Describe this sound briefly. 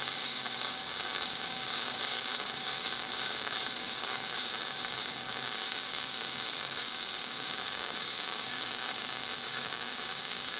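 MIG welder laying a continuous bead around a steel exhaust pipe joint.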